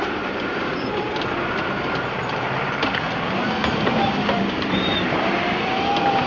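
Armored Humvee driving past, its engine running under a steady rush of tyre and road noise. The engine note rises and falls about halfway through, and a few sharp clicks are heard along the way.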